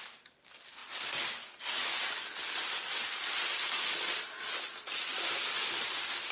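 Thin white tissue paper rustling and crinkling as it is pulled open by hand, in uneven, continuous crackles. A single sharp tap comes about a second in and is the loudest sound.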